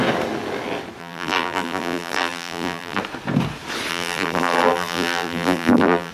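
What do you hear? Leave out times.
Handling noise as a zip-up typewriter carry case is opened: rustling of the case material.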